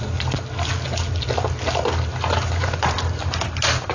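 A dog chewing and mouthing a food reward close to the microphone: irregular short clicks and smacks of the jaws.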